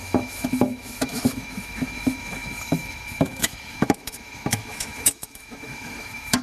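Irregular clicks, knocks and rubbing as a car's door window glass, with its rubber run channel attached, is handled and worked against the steel door frame. A steady high hum runs underneath.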